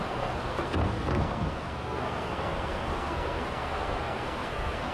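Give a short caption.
Steady wind buffeting the microphone and choppy water lapping around a kayak.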